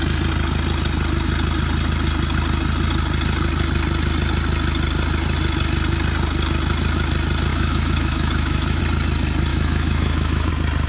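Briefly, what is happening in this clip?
MerCruiser 3.0 four-cylinder sterndrive engine idling steadily.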